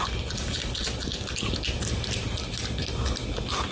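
Prehensile-tailed porcupine chewing a small piece of food held in its front paws: a quick, irregular run of small crisp crunches.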